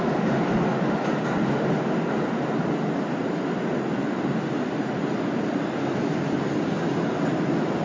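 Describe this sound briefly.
New York City subway train running along the station track.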